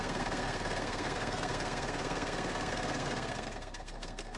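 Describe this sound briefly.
Pfaff computerized sewing machine stitching a seam through layered flannel squares.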